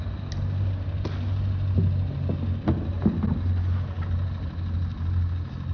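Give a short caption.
Steady low drone of distant car engines in the background.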